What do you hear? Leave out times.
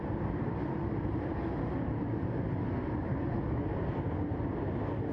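Dirt late model race car's V8 engine running at low, slightly wavering revs, heard from inside the cockpit as the car rolls slowly off the track after racing.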